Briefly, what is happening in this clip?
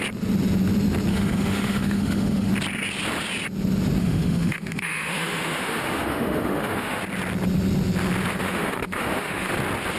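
Tricopter's electric motors and propellers droning steadily, heard from the onboard camera with heavy wind rush on the microphone.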